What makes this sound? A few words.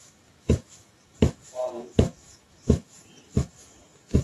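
punch needle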